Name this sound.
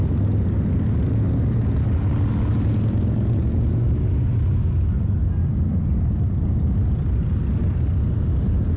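vehicle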